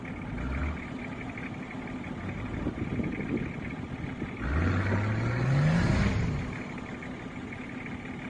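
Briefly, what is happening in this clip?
Off-road 4x4 engine revving.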